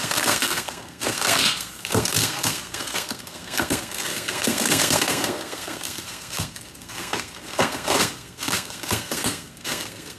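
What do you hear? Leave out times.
Plastic bubble-wrap packaging and a plastic bag crinkling and crackling irregularly as they are handled and pulled off a boxed item.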